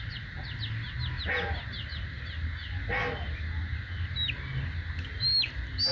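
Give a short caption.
Young Bangkok gamefowl chicks, 24 days old, peeping.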